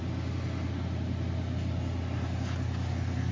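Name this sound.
hum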